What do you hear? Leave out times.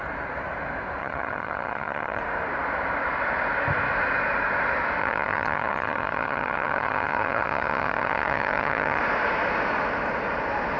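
Jet engines of an Emirates Airbus A380-800 at taxi power: a steady rushing jet noise that grows louder as the airliner taxis closer.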